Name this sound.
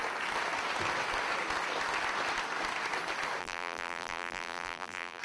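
audience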